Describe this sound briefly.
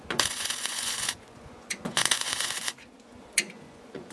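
MIG welder filling holes in the sheet-steel inner door panel.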